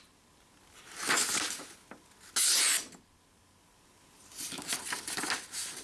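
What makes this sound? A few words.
knife cutting paper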